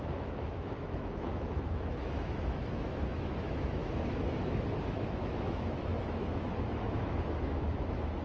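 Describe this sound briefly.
Freight train rolling past at close range.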